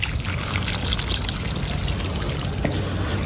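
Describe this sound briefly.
Irrigation water pouring steadily out of a pipe into a flooded, muddy field furrow.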